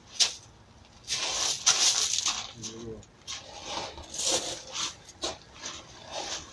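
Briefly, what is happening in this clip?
Feet scuffing and crunching on loose gravel in quick, irregular bursts.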